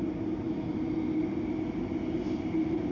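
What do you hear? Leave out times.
Downtown Line metro train running underground at speed: a steady rumble of wheels on rail with a constant low hum.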